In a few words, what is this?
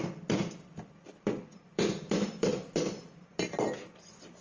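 coconut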